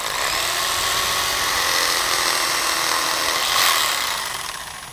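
Corded electric fillet knife running steadily as its reciprocating blades cut through a catfish fillet, a steady buzz with a mid-pitched hum. It winds down and stops about four and a half seconds in.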